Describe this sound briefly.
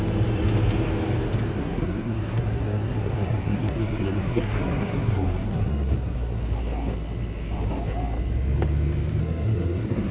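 Audi S8 engine heard from inside the cabin while driving, with tyre and road noise.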